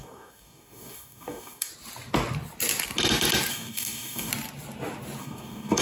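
Small plastic decorations being poured from a bag into a clear plastic dome mould: a quick rattle of light clicks about three seconds in, then scattered ticks.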